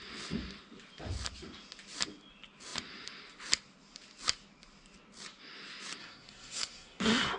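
Hand-tool work on a tractor starter motor: sharp metallic clicks at a fairly even pace, about one every three-quarters of a second, with a louder clatter about six and a half seconds in.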